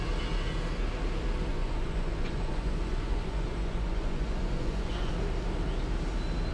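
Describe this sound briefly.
Steady rumble and rattle of a rail vehicle running, most likely one of the Panama Canal's electric towing locomotives ("mules") on its track beside the lock.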